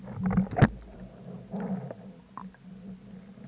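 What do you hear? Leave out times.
Underwater noise of a freediver moving fast with a speargun: water rushing and bubbling over the camera housing in two spells, with sharp clicks and knocks.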